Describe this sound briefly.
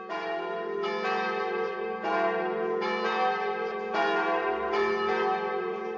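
Church bells ringing a peal.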